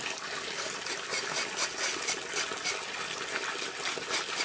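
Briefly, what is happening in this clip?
Water running and splashing steadily.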